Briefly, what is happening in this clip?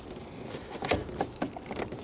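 Scattered light clicks, taps and rustles of plastic and wiring as a turn signal combination lever is fed up into a steering column and fitted into place.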